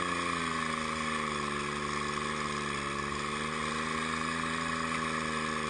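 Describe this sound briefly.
Diesel garden pulling tractor's engine running hard at high revs, its pitch wavering slightly.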